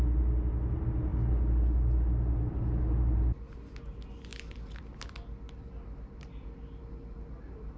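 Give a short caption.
Chinese high-speed train's running noise inside the carriage, a loud steady low rumble.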